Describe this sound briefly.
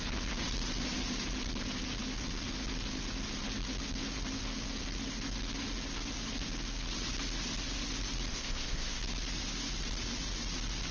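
Briggs & Stratton Animal single-cylinder racing kart engine running at a steady pitch, with heavy wind rush on the onboard microphone.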